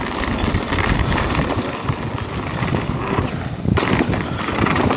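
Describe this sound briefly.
Mountain bike riding a dirt trail: tyres rolling over dirt, roots and rocks with a dense, steady clatter of knocks and rattles as the bike bumps along.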